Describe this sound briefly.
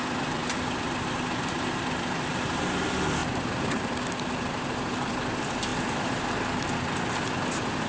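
Concrete mixer truck running beside the road, a steady engine hum with a constant low tone.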